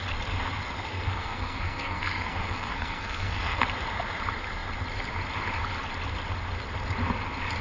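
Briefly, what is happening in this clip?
Sit-on-top kayak being paddled through choppy sea, with water sloshing against the hull and paddle blade under a steady low rumble, and now and then a sharp knock.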